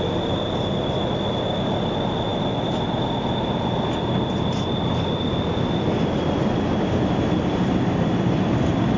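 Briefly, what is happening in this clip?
Freight train rolling slowly through the yard, its wheels giving one long, steady, high-pitched squeal on the rails over a low diesel hum.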